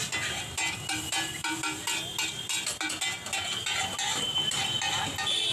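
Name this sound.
spatula on griddle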